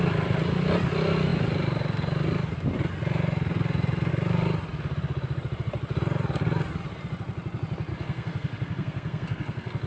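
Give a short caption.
Suzuki motorcycle engine running under way on a dirt trail.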